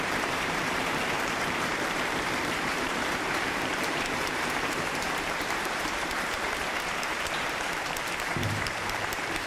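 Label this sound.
applause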